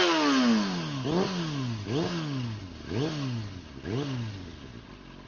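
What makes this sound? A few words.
motorcycle engine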